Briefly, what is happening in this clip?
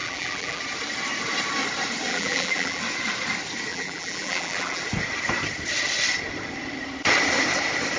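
Bandsaw blade cutting through a thick log.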